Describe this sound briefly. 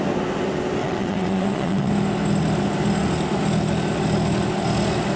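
Kearney & Trecker horizontal milling machine running a 24-tooth, 4-inch side-milling cutter at about 98 RPM, with coolant pouring over the cut, milling a spline into a shaft.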